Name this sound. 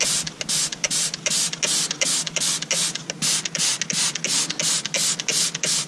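spray bottle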